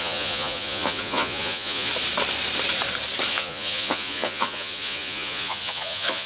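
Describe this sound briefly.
Octopus and basil sizzling in a hot wok, stirred with a wooden spatula that scrapes and clicks against the pan.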